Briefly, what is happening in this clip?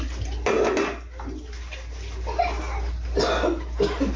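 Water running from a kitchen tap into a sink while dishes are washed by hand, splashing over a metal pot and other dishes, with scattered knocks of dishes against the sink.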